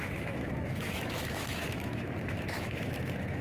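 Steady outdoor sea ambience: wind blowing across the microphone over open water.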